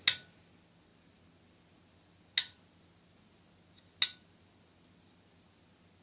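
Three short, sharp clicks about two seconds apart, over near silence.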